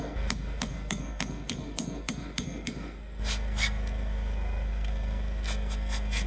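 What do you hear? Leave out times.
A hammer tapping a socket that serves as a punch, pushing parts into a door threshold.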